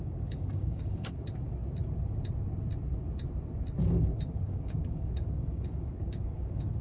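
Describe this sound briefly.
Semi-truck diesel engine running, heard inside the cab.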